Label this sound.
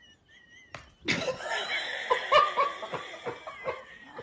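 laughter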